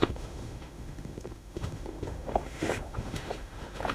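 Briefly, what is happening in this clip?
Close-miked biting and chewing of potato wedges, with irregular sharp mouth clicks and smacks.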